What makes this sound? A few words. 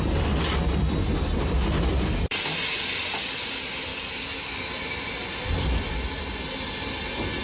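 steam locomotive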